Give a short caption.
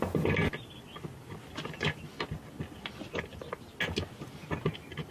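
Scattered light metallic clinks and knocks of Land Rover Series 3 gearbox parts being handled: a gear and the bell housing being fitted onto the gearbox case.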